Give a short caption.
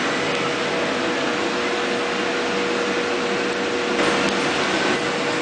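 Middleby Marshall PS360 conveyor pizza oven running at baking heat, about 480 degrees: a steady whir of its air-impingement blower fans with a constant hum tone.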